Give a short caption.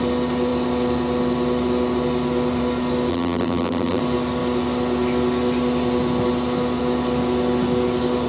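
Ship's machinery droning steadily.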